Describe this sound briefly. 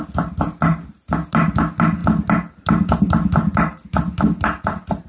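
A kitchen knife rapidly chopping sheets of noodle dough into thin strips on a wooden cutting board.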